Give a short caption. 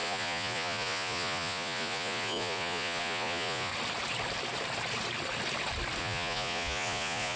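Shallow stream running over rocks, with water trickling and splashing as dishes and spoons are rinsed in it. A few sharp clinks of utensils.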